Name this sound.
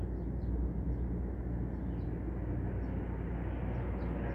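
traffic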